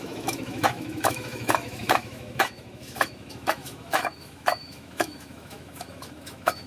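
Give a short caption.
Sharp metallic clicks and taps, about twenty at irregular intervals and some ringing briefly, as steel engine parts are fitted by hand into an aluminium motorcycle crankcase.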